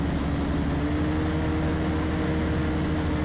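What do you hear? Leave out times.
Light aircraft's propeller engine droning in the cockpit over a rush of airflow.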